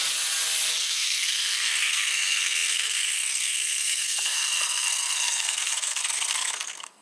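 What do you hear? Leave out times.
Electric angle grinder running under load as it grinds back the edges of a rectangular vent opening cut in a shed wall, its motor pitch wavering as the disc bites.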